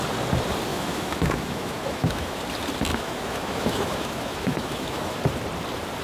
Sound effects > Human sounds and actions
footsteps-wood-docker-sea
recorded with zoom h6
seaside, dock, wood, footsteps